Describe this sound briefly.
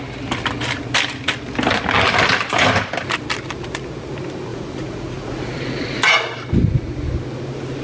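Kitchen handling sounds while a slow cooker is filled: the plastic slow-cooker liner crinkling and rustling, with light clinks and knocks of a can and utensils against the pot.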